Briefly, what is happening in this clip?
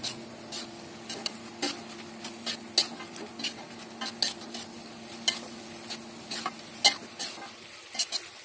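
Stir-frying noodles in a wok.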